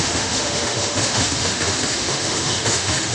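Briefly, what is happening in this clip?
Freight train wagons rolling past with the brakes applied: steady, dense rolling noise with the wheels clicking over rail joints.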